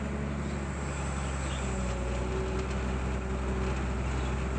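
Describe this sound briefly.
Mitsubishi 120 hydraulic excavator's diesel engine running steadily under working load, its note shifting a few times as the hydraulics are worked, with a few faint knocks.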